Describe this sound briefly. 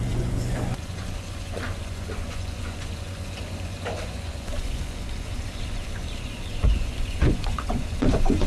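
A steady low machine hum.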